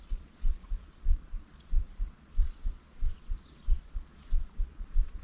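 Regular low thuds, about one and a half a second, over a steady high insect trill such as crickets.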